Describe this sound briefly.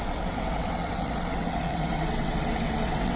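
Escorts backhoe loader's diesel engine running, a steady low hum.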